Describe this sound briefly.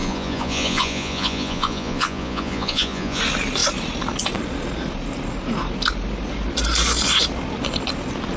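Close-up eating sounds of spicy braised chicken feet: wet chewing, sucking and lip smacks, with many sharp little clicks as skin and small bones are pulled apart and chewed.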